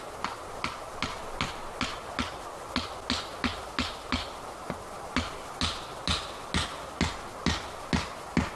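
Tent peg being hammered into the ground: a steady run of about twenty sharp knocks, two to three a second, growing louder in the second half and stopping about a second before the end.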